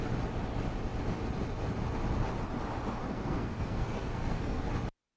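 TVS Apache 160 4V motorcycle's single-cylinder engine running steadily while riding, mixed with heavy wind noise on the microphone. The sound cuts off abruptly about four and a half seconds in.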